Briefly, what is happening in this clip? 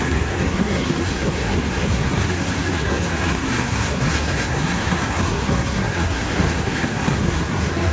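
Freight cars of a slow-moving mixed freight train rolling past close by: a steady rumble of wheels on rail with a continuous clickety-clack over the rail joints.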